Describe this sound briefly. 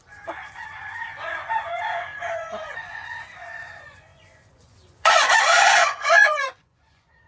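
Gamefowl roosters crowing and clucking.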